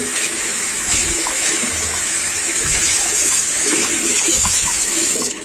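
Water running from a tap onto a ceramic plate as dish detergent is rinsed off it, a steady hiss that cuts off about five and a half seconds in when the tap is shut.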